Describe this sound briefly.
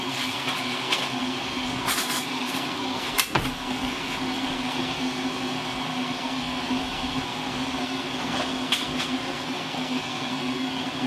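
Electric kettle heating up.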